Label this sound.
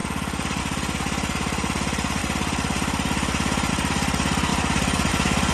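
sawmill engine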